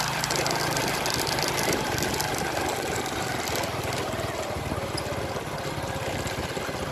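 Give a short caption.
Small motorcycle engines running as motorcycles laden with sacks of rice ride along a dirt field track.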